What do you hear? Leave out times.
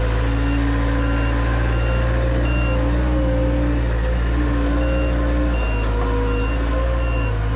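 Gehl skid steer's engine running steadily under work while it backs and turns through mud.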